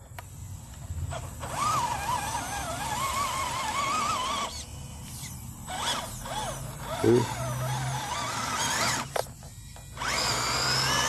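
Whine of the small electric motors and gears of a Redcat Gen8 V2 radio-controlled crawler (the drive motor, with the winch winding too) working the truck through mud. The pitch wavers with the throttle, in three stretches with short pauses between them, and rises higher near the end.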